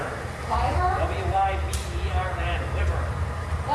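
Low, steady rumble of a glassblowing hot shop's gas-fired furnaces, growing louder about a second in, with people talking over it and a single brief click near the middle.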